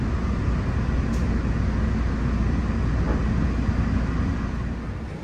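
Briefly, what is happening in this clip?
Walt Disney World monorail heard from inside the cabin as it rolls into the station.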